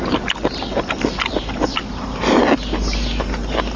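Eating at a table: chopsticks tapping and scraping on a plate and a person chewing, a scatter of small sharp clicks. A short breathy noise comes about two and a half seconds in.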